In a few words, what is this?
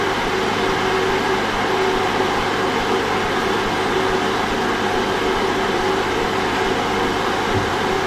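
room tone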